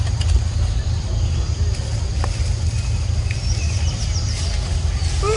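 Outdoor forest-floor sound dominated by a steady low rumble, with a faint high steady whine over it and a few light clicks and rustles. Near the end comes a short squeaky animal call that rises and falls in pitch.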